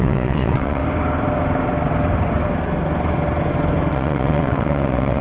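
Mahindra Gusto scooter's small single-cylinder engine running steadily at cruising speed, with road and wind noise from riding.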